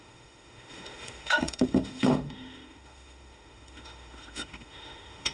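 Hand wire strippers working on 14-gauge cord wire: a quick cluster of sharp metallic clicks and clinks about one and a half seconds in, with a brief ring, then a couple of lighter clicks near the end.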